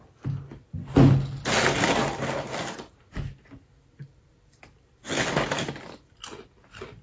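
Cheese crackers being crunched and chewed close to the microphone, with the plastic liner inside the cracker box crinkling as a hand reaches in. A sharp crack about half a second in is the loudest sound, and short crunches follow near the end.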